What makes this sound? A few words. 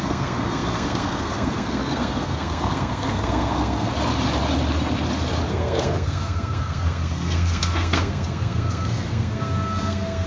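construction equipment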